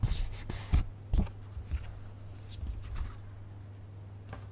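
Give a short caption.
Card stock and paper being handled on a desk.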